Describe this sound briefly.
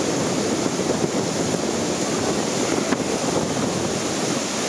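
Heavy breaking surf washing in steadily, with wind buffeting the microphone.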